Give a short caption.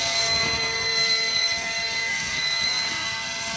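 Radio-controlled scale Gazelle helicopter flying.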